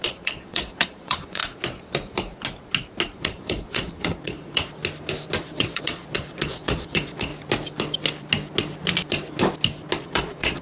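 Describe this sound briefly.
Hobby sprue nippers snipping plastic model-kit parts off their runners.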